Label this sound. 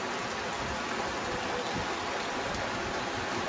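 floodwater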